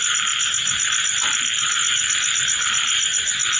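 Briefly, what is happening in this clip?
Steady chorus of calling frogs and insects.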